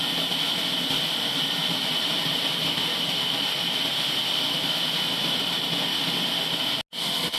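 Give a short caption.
Large band sawmill running with its blade cutting lengthwise through a log on the carriage: a steady, loud hissing whir.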